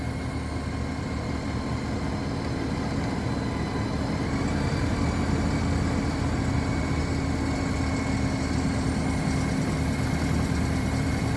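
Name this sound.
bus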